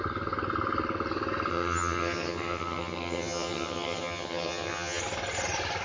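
Small single-cylinder engine of a walk-behind power weeder running steadily while it tills between maize rows. The sound cuts off suddenly near the end.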